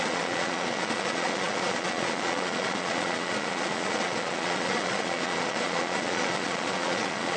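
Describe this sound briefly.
Steady hiss with a faint, thin high tone held at one pitch and no sudden sounds.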